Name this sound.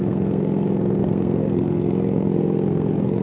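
motorcycle engine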